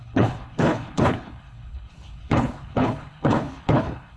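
Rubber mallet striking the sides of an HDPE plastic mold to knock a cured epoxy-and-apple-wood casting loose: about nine sharp knocks, four and then five, roughly two a second, with a pause of over a second between the runs.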